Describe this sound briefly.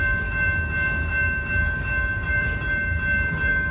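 BNSF manifest freight train rolling past, a heavy, steady low rumble from the cars, with several steady high ringing tones sounding over it.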